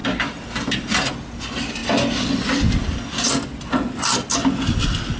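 Toaster oven's sheet-metal crumb tray being slid out by hand, scraping and clicking in its runners in a string of irregular scrapes and knocks, starting with a sharp click.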